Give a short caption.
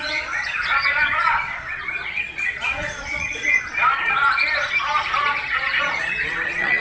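Many caged white-rumped shamas (murai batu) singing at once.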